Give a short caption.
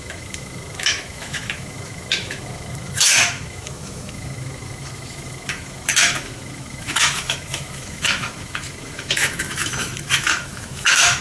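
Metal parts and tools clinking and knocking on a workbench while a hedge trimmer's gear head is handled, in a string of separate sharp clinks.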